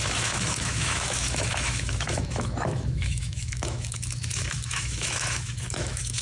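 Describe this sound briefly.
Blocks of reformed gym chalk mixed with glitter are crushed and crumbled between the hands, making dense, irregular crunching and crackling.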